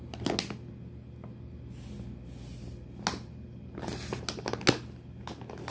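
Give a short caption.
A foil-lined plastic cookie bag crinkling and crackling as it is handled, in irregular short bursts.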